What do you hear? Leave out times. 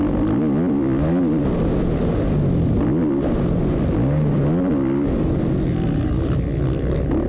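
A 450cc four-stroke motocross bike's engine, heard close from a camera mounted on the bike, revving up and down again and again as the throttle is opened and shut around the track.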